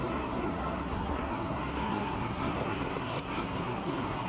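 Ski-Doo snowmobile engine idling steadily, with two light clicks partway through.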